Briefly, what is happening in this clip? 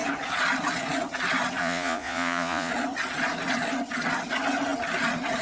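A buffalo being milked by hand.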